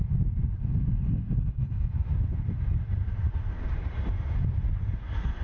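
Wind buffeting the microphone: a heavy, uneven low rumble.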